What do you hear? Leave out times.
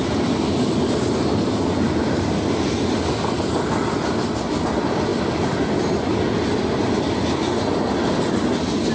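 Freight cars of a CSX manifest train rolling by, a steady loud rumble of steel wheels on the rails.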